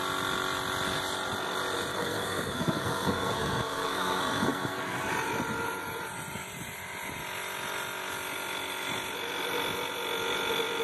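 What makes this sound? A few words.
air blower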